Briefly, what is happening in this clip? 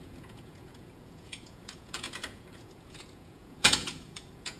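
Ratchet wrench clicking in short runs as the transmission's center support bolts are tightened.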